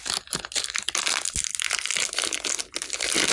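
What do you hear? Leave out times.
Slime handled by hand, squeezed out of a piping bag and kneaded.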